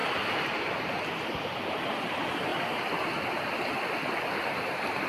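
Floodwater rushing across a submerged road, a steady loud rush of water that cuts off suddenly near the end.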